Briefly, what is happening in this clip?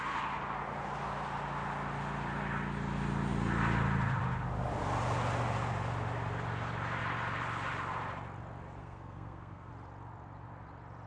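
Interstate traffic passing beneath an overpass.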